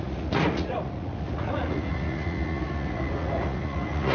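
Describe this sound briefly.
Young dairy cattle mooing several times while they are penned and moved.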